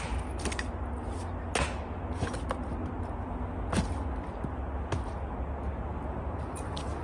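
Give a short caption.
Axe blows striking wood.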